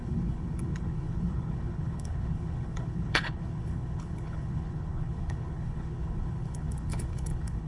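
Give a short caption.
Scattered faint clicks and ticks.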